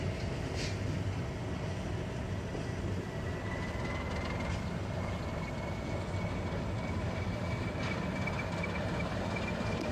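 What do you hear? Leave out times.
A diesel locomotive runs while pulling a string of freight cars, with a steady low engine hum and rumble and occasional clicks and knocks from the wheels and cars.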